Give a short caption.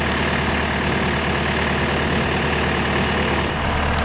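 JCB Teleskid compact track loader's diesel engine running steadily while its telescopic boom raises a framed wall.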